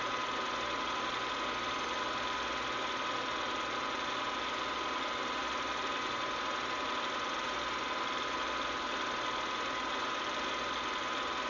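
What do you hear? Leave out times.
Milling machine running a fly cutter through a light finishing face cut across an aluminium plate, at turned-down spindle speed and feed.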